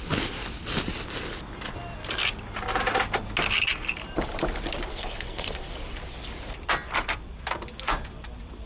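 Rustling and clattering of camping gear being handled, then a few sharp clicks and knocks as a camper van's roll-out awning is wound in and its support legs handled.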